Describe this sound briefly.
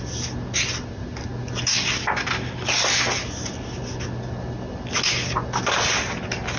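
Paper pages of a paperback photobook being turned by hand: soft rustles and swishes of paper.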